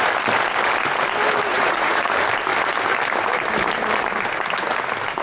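Audience applauding, thinning toward the end into scattered individual claps.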